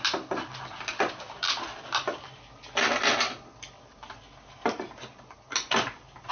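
Scissors snipping into a cardboard box, with the cardboard being handled and flexed: scattered sharp snips and crackles, and a longer stretch of cutting noise about three seconds in.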